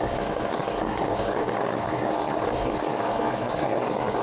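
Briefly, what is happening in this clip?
Steady rain falling on floodwater and on an umbrella held overhead.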